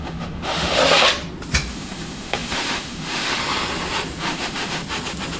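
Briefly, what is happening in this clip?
Rubbing and scraping noises.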